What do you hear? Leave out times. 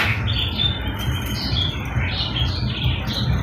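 Small birds chirping busily, many short high chirps close together throughout, over a low steady background rumble.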